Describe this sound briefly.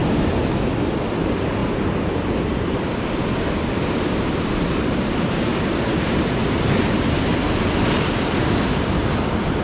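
Ocean surf breaking and washing over shoreline rocks in a steady, unbroken wash, with wind buffeting the microphone.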